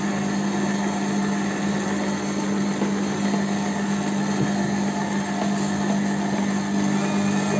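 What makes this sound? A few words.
stand mixer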